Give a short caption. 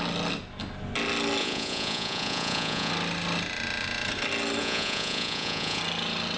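A gouge cutting a spinning mahogany blank on a Delta 46-460 midi lathe: a continuous scraping, rasping cut over the steady hum of the lathe motor. The cut lets up briefly several times as the tool is eased off and moved along the rest.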